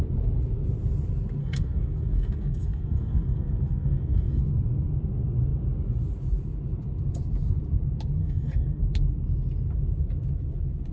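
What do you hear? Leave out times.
Steady low rumble of a car driving on a wet road, heard from inside the cabin, with a few faint clicks scattered through it.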